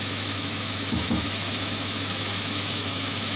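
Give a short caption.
Steady hiss of food cooking in a saucepan on the stove.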